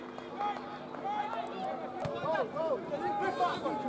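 Men's voices shouting across a football pitch, several overlapping calls that grow louder in the second half, with a sharp knock about two seconds in. A steady background hum stops at about the same time.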